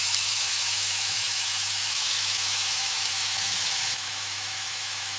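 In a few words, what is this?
frying food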